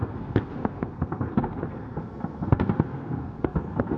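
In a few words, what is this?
fireworks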